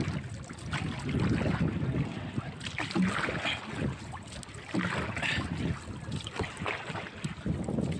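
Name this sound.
boat hull splashing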